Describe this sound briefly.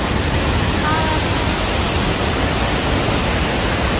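Horseshoe Falls at Niagara, a steady rush of heavy falling water, deepest in the low end and unbroken throughout.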